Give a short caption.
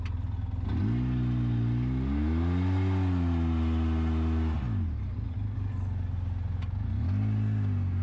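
Polaris RZR side-by-side's engine heard from the cab.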